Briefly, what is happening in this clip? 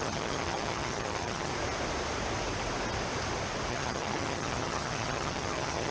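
Creek water rushing steadily over stones.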